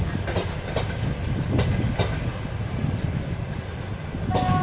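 Russian Railways passenger coaches rolling past with a steady low rumble, their wheels clicking over rail joints several times. Near the end a locomotive horn starts to sound, one held note.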